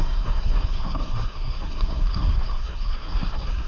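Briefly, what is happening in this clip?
Bicycle tyres rolling over a leaf-covered gravel track, with wind buffeting the microphone and small rattles from the bike over bumps. A couple of sharper knocks stand out.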